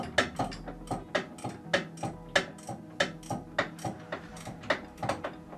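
Sharp metallic clicks and knocks, about three a second and uneven in loudness, from hand-tool work on the underside of a VW T4 Syncro.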